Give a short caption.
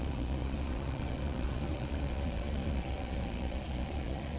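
Loram RG-404 rail grinder train running steadily: a constant low diesel drone under a broad rushing noise.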